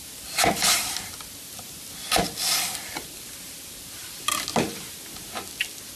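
Kitchen knife slicing down through a crisp raw apple and striking a plastic cutting board twice, each stroke a sharp tap with a short crisp crunch. A couple of lighter clicks follow about two seconds later as the knife is set down on the board.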